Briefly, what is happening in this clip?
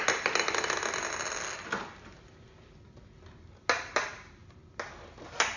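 Plastic Play-Doh toy pieces and clear plastic packaging being handled on a tabletop.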